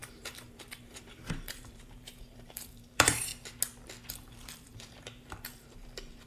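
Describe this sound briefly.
A person eating close to the microphone: utensils click and scrape against the dish, with chewing and crunching in between.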